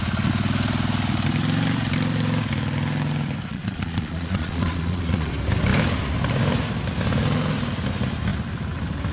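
Motorcycle engine idling steadily, then running unevenly as the bike is ridden off about three and a half seconds in.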